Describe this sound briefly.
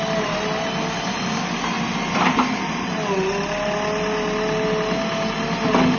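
JCB backhoe loader's diesel engine running.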